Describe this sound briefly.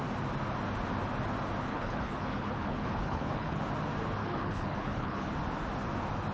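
Steady city traffic noise.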